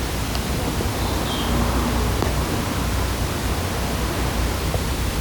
Soundscapes > Nature
AMBBird birdsong bird sing city room tone DOI FCS2
bird, outdoor